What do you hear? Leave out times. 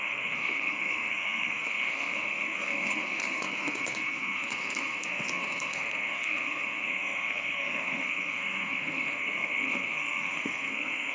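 Night insects chirring steadily in a constant high-pitched chorus.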